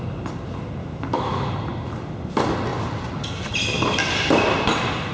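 Tennis ball bounced a few times on an indoor hard court, then struck hard by a racket on a serve about four and a half seconds in, the loudest sound, echoing in the hall. A short high squeal comes just before the serve.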